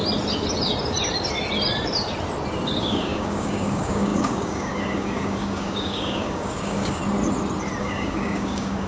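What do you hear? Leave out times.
Small birds chirping and twittering in the background.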